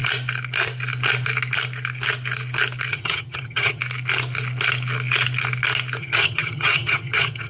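Hand pepper grinder being twisted to grind black pepper: a fast run of dry crunching clicks, about four or five a second, that stops near the end.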